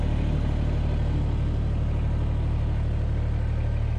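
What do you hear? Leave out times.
Kubota compact tractor's diesel engine running steadily as it drives, with a few sharp clicks and rattles early on.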